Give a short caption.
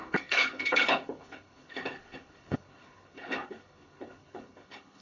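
Workbench handling noise: a Keeway RKS motorcycle exhaust and hand tools being picked up and set down on a wooden bench, with scattered metal clinks, knocks and clatters at irregular intervals.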